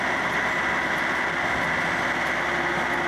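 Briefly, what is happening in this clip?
Bobcat skid-steer loader's diesel engine running steadily as the machine inches along a trailer's edge carrying a heavy pallet.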